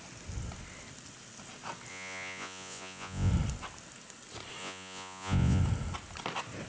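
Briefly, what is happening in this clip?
Steady sizzle of cooking oil frying in a pan, with light clicks of a chef's knife slicing red onion on a plastic cutting board.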